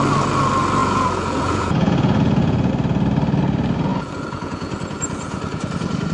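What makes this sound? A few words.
motorcycle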